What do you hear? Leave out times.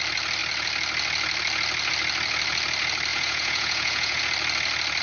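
Cummins diesel engine idling steadily with its valve cover off, the rockers and injectors clattering in the open, on its first run after an injector replacement.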